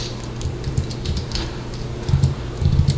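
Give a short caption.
Typing on a computer keyboard: scattered, irregular keystrokes over a steady low hum.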